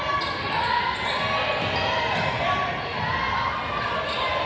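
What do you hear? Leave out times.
A basketball dribbled on a hardwood gym floor during live play, with players' and spectators' voices around it, echoing in the large gym.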